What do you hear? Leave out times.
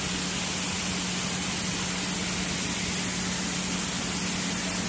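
Soybean cleaning machinery running: a steady, loud rushing noise with a steady low motor hum underneath.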